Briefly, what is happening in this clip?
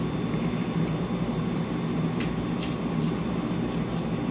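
Aquarium filter running: steady bubbling and trickling water over a low hum, with a few faint drip-like clicks.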